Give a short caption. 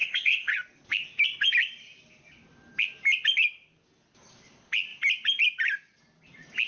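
Red-whiskered bulbul singing.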